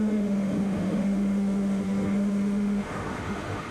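Home-built turbocharger gas turbine jet running on LPG: a loud steady roar with a low steady hum, dropping in level about three seconds in.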